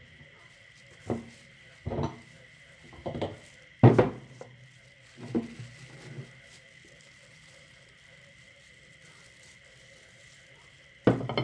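A glass dish set down and shifted on a wooden tabletop: a handful of separate clinks and knocks, the loudest about three and a half seconds in and a quick cluster near the end.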